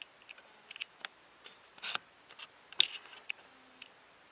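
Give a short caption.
A vape's rebuildable dripper being puffed with its airflow closed down: the coil gives faint, irregular sharp crackles and pops as it fires, with a brief faint whistle of air drawn through the tight airflow.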